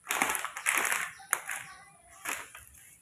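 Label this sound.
milk bottle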